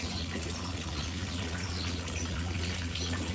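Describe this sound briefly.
Water splashing and trickling steadily into a garden koi pond from a pipe outlet.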